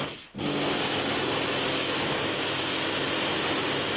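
Electric pressure washer at its highest pressure, its water jet hissing against a boat hull over the steady hum of the pump. The jet cuts out for a moment about half a second in, then resumes and runs steadily.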